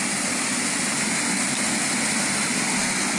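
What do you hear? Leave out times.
Running water: a steady rush that grows gradually louder.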